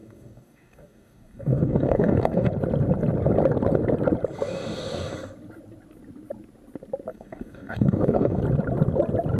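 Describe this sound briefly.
Scuba diver breathing through a regulator underwater.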